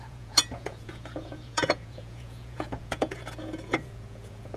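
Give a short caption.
Metal spanners clinking and tapping against the Land Rover Defender TD5's engine fan and its nut as the fan is undone with special fan tools: scattered sharp clinks over a steady low hum.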